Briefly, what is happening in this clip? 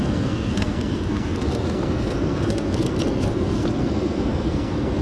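Water rushing steadily over a river weir, with a few faint clicks scattered through it.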